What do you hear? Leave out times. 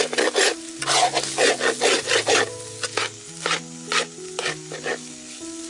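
Metal ladle scraping and clinking against a wok as fried rice is stirred and tossed, with the rice sizzling in the pan.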